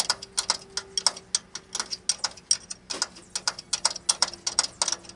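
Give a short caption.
Socket ratchet clicking quickly in uneven runs as a bolt is turned.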